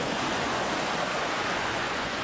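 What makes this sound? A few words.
waves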